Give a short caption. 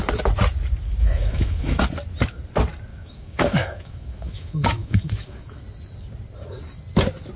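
A small red-handled axe splitting firewood on a chopping block: about eight sharp wooden chops at uneven intervals.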